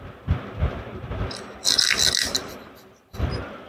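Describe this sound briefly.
Metal parts of a DeWalt DW801 angle grinder clinking and scraping as its gear head is handled and fitted by hand.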